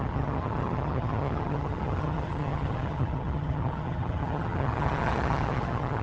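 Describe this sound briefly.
Steady road noise from a car driving through city traffic.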